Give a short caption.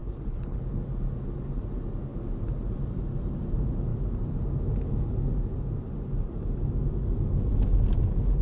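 Steady low rumble of a car's engine and tyres heard from inside the cabin while driving, swelling a little in places.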